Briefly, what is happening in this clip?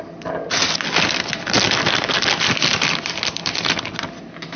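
Packaging crinkling and rustling as it is handled, in two long stretches with a few short rustles and clicks between.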